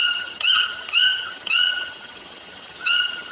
Hato Corozal, Casanare, Colombia - Tucan
17 April, 08:00